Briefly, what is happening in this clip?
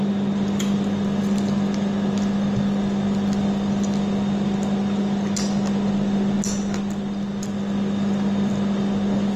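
A person eating chicken and rice by hand: chewing and soft squishing mouth sounds, with a few sharp clicks, over a steady electrical hum.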